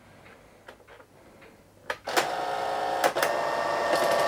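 IBM PC Convertible printer: a few faint clicks, then about two seconds in a sharp click and the printer starts running with a steady mechanical hum carrying several clear tones, and a fine rapid chatter near the end as it prints a line of text.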